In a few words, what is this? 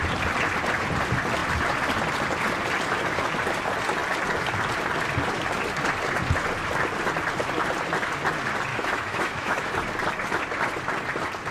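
applause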